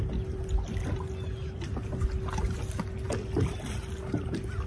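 Wind and water rumble around a bass boat on open water, with a steady low hum and a few faint light ticks from handling the spinning rod and reel.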